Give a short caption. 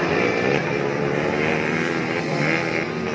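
Several motocross dirt bike engines revving up and down together, pitch rising and falling over and over as the riders work the throttle around the track.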